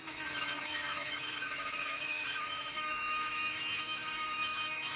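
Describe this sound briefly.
Dremel rotary tool with a grinding-stone bit grinding down the steel head of a knife's blade pin: a steady high motor whine with a grinding rasp.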